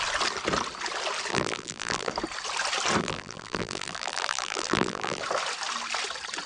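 Muddy water sloshing and splashing in a basin as a plastic toy concrete mixer truck is swished back and forth through it by hand, in irregular surges.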